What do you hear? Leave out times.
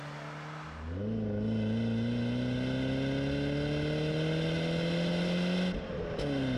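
BMW E36 316i Compact's 1.6-litre M43 four-cylinder heard at its standard factory exhaust tip.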